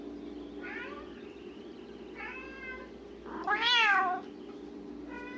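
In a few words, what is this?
cat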